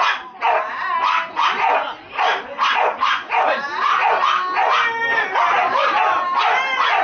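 Flyball dogs barking and yipping rapidly, about two to three sharp barks a second, turning into longer, drawn-out yelps in the second half.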